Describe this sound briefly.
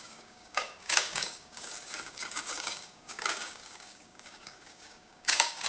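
A paper corner-rounder punch cutting the four corners off a sheet of scrapbook paper.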